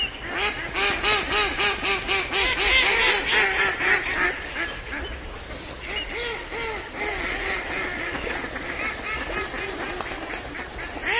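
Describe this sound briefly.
Mallard hen quacking in runs of rapid, evenly repeated quacks with short pauses between them.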